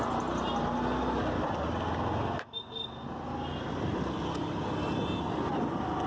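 Motorcycle being ridden in town traffic: its engine running steadily under road and traffic noise. The sound drops out briefly about two seconds in.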